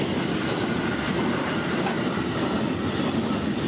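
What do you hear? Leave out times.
Freight train of covered wagons passing close by, a steady loud rumble of wagons running over the rails.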